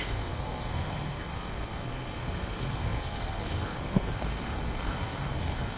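Woodland ambience: a steady high insect drone, a bird's short rising call near the start, and a few faint chirps later. There is one soft knock about three and a half seconds in.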